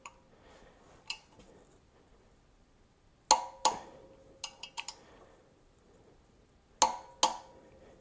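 Click-type torque wrench clicking over at its 85 ft-lb setting on a small-block Chevy's flexplate bolts, each click showing that a bolt has reached torque. Sharp clicks come mostly in pairs, about every three and a half seconds, with lighter metal ticks between them.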